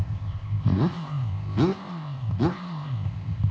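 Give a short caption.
Yamaha MT-09's three-cylinder CP3 engine with an Akrapovič exhaust, accelerating hard through the gears: the pitch climbs and drops sharply at each upshift several times.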